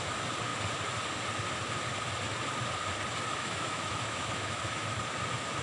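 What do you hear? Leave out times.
Small waterfall swollen by heavy rain, pouring steadily into a muddy pool as a constant, even rush of water.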